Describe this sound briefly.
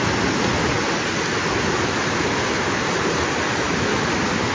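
Steady rush of a rocky stream running over rapids.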